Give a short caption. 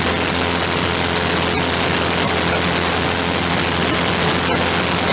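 The engine of a small wing-in-ground-effect craft running steadily at speed over the sea: a constant engine drone under a loud rush of air.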